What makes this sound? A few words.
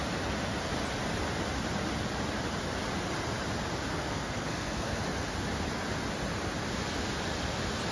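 waterfall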